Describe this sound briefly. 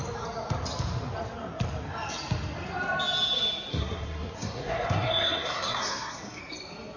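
Indoor volleyball play in a hall: a ball thudding on hands and floor at irregular intervals, with players' calls and shouts echoing around.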